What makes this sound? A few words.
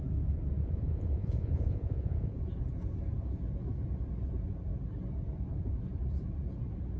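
train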